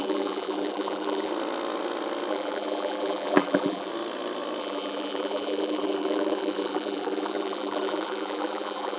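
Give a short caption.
4M Doodling Robot's small motor with an off-centre weight running steadily, shaking the toy so that it skitters across paper on its three marker-pen legs.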